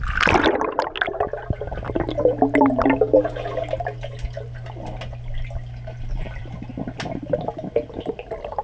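Swimming-pool water heard from under the surface: a splash as the camera plunges in, then muffled sloshing and bubbling with small clicks over a steady low hum, and another splash near the end as it breaks back through the surface.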